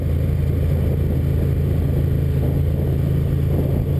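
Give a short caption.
Ducati 900FE's air-cooled L-twin engine running at a steady cruising speed, a low, even note that holds the same pitch throughout.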